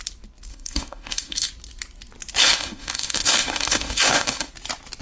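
Foil trading-card pack wrapper being torn open and crinkled by hand, with faint crackling throughout and three louder rips in the second half.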